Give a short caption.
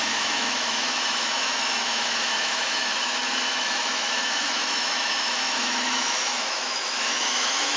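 Electric drill spinning a Scotch-Brite abrasive wheel against a shock-absorber body.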